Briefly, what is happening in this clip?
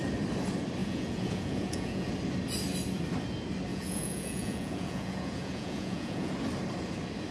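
Mixed freight train's cars rolling past, a steady rumble and clatter of steel wheels on rail.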